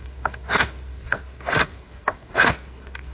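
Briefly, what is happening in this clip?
A knife hacking at a thin wooden stick.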